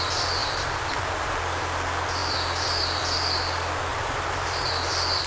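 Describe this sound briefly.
Steady hiss and low electrical hum from a trail camera's recording.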